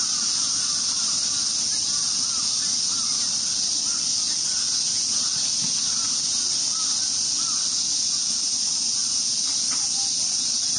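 Dense chorus of summer cicadas: a loud, steady, high-pitched shrill that does not let up, with a faint short call repeating more than once a second beneath it.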